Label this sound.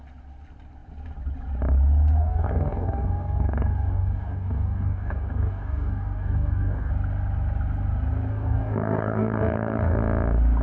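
engine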